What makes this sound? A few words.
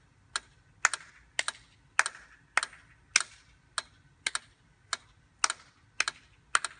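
metronome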